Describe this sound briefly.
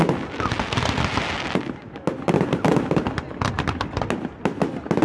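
Fireworks display: aerial shells bursting with dense, irregular pops and crackling.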